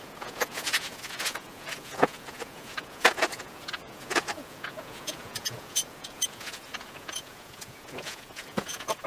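Hand tools clicking and clinking against metal under a car, irregular sharp taps and knocks with no steady rhythm.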